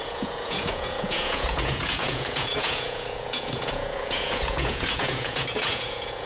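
Automatic batch tube cutter cutting brake and fuel line tubing fed off a coil, cycling in a steady rhythm about once every two seconds. Each cycle brings metallic clanks and clinks as cut lengths drop into the bin, over a steady machine hum.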